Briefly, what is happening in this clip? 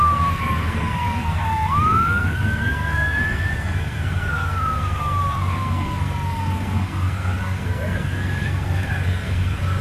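Airport fire truck siren wailing.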